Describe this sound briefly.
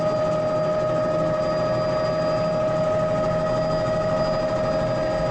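Helicopter heard from inside the cockpit as it lifts off and climbs away: a steady high whine over constant rotor and engine noise, loud and unchanging.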